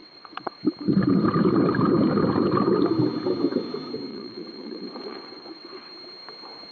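Scuba diver exhaling through a regulator underwater, heard through the camera housing: a burst of bubbling and crackling starts about half a second in and fades away over the next few seconds.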